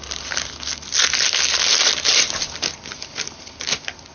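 Gift wrapping paper crinkling and tearing as a wrapped present is opened, with a busy run of rustles and rips that is loudest for about a second and a half after the first second, then dies down.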